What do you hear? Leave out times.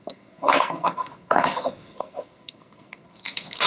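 Deck of Lenormand cards being shuffled by hand: several short bouts of cards rustling and flicking against each other, with brief pauses between them.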